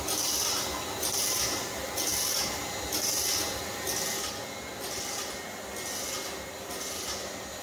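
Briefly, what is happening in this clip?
Hikari-25 label printing machine running.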